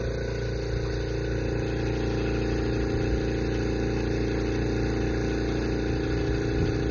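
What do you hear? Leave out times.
Hookah dive air pump running steadily at one pitch.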